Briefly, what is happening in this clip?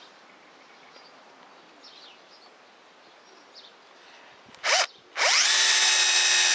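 Bosch PSB 1800 LI-2 18-volt cordless drill drilling a 3 mm hole in pine.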